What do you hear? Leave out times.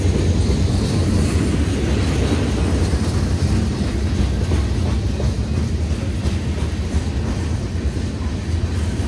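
Freight train cars rolling past: a steady low rumble with the faint clicking of wheels over the rails.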